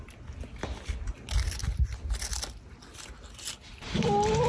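Stray cat crunching and chewing dried capelin, then, about three and a half seconds in, letting out a drawn-out, steady-pitched murmuring call as it eats.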